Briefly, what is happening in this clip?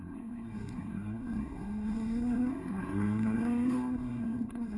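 2012 Chevrolet Sonic's 1.4-litre turbocharged four-cylinder through a ZZP cat-back exhaust with no muffler, heard at the tailpipe under load. It pulls hard through three gears, the pitch climbing and dropping at each upshift, eases off to a lighter cruise.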